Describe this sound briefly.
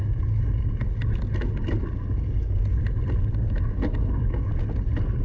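A cyclocross bike ridden fast over rough ground: a steady low rumble with frequent sharp rattles and clicks from the bike jolting over the course.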